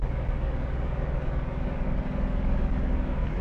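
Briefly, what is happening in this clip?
A 2000 International Blue Bird school bus's diesel engine pulling steadily under load up a grade, heard from inside the cab over road and tyre noise.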